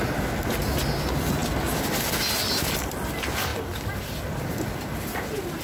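Busy station ambience: indistinct voices over a steady low rumble, with scattered knocks and a brief high chirp about two and a half seconds in.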